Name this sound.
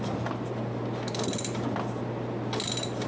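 ratchet wrench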